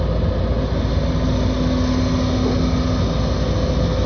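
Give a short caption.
2012 Case CX210B hydraulic excavator's diesel engine running steadily, with a steady whine over it as the hydraulics raise the boom and curl the bucket.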